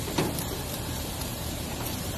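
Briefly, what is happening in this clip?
Gas grill running with seafood sizzling on the grate: a steady crackling hiss, broken by a few light knocks.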